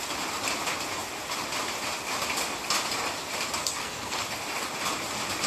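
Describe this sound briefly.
Steady monsoon rain with many separate drops striking close by as sharp ticks over an even hiss.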